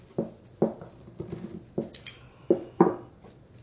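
About seven short, irregular knocks and clicks of small metal parts being handled: a wrench, nut and washers coming off a bolt through a tiller clutch drum and bearing, set down on a cloth-covered bench. The loudest knocks come near the end.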